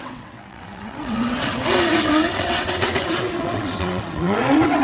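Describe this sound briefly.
Drift cars sliding through corners, their engines revving up and down in repeated throttle blips, with tyres squealing and skidding on the wet track.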